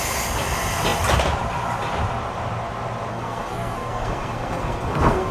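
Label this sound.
train door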